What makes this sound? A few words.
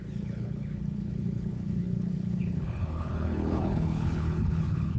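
motor vehicle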